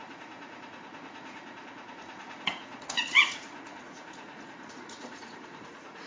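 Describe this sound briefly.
Squeaky rubber chicken dog toy being bitten by a small dog, giving short squeaks.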